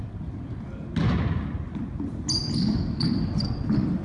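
Basketball bouncing on a hardwood gym floor: one loud bounce about a second in that echoes in the hall, then a few lighter ones. Short high sneaker squeaks come in the middle.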